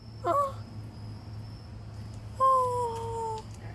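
A cat meowing twice: a short rising meow about half a second in, then a longer, louder, steady meow near the end that drops slightly in pitch.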